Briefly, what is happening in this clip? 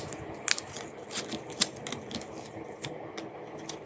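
Plastic blister pack and cardboard backing card of a Faber-Castell water brush being handled and pried apart. Irregular clicks, crackles and scrapes of plastic and card.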